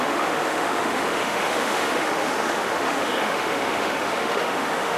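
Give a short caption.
Steady outdoor background hiss with faint, scattered bird chirps.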